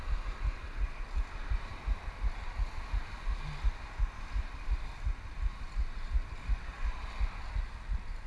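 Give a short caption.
Low, irregular rumbling and buffeting from wind and road vibration on a bicycle-mounted action camera's microphone while riding, with a faint higher hiss over it.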